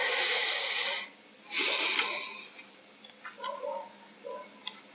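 Two heavy breaths close to the microphone, each about a second long and half a second apart, followed by a few faint mouse clicks.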